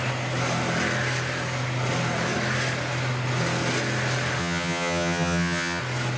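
Processing machinery running steadily: a constant low hum with a noisy mechanical whirr over it.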